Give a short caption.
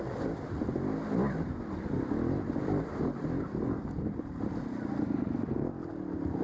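Trials motorcycle engine revving up and down in short bursts as the bike climbs a rocky stream bed under load, the pitch rising and falling with each blip of throttle.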